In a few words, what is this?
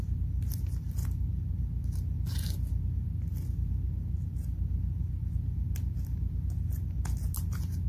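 clicks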